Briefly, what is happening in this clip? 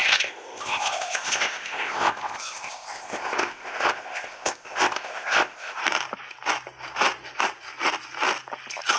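Crunchy snow-white block ice coated in passionfruit pulp being bitten and chewed.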